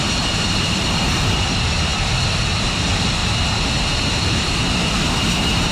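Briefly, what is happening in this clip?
An F-35B's jet engine runs close by with a loud rush under a steady high whine.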